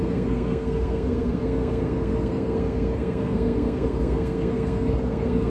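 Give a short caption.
A steady machine hum: a constant low tone over an even hiss, unchanging throughout.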